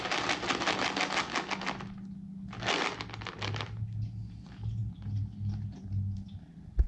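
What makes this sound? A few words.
treat container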